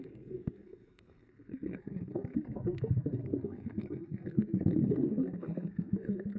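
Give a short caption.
Muffled water sloshing and rushing around a submerged camera, in uneven surges that swell and fade.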